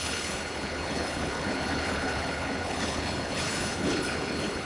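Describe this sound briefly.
EMD SD38 diesel locomotives of a light-engine move passing close by, engines running with a loud, deep drone while the wheels squeal on the rail.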